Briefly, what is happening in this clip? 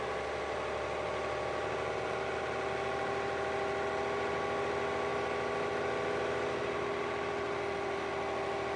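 Volvo B12B bus's DH12E 12-litre six-cylinder diesel engine idling steadily while the bus stands.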